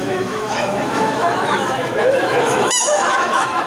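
Several voices talking over one another, from the performers and the audience, with one sharp knock about three seconds in.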